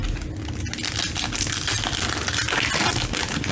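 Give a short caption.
Plastic trading-card pack wrappers crinkling and tearing as packs are ripped open by hand, in irregular bursts.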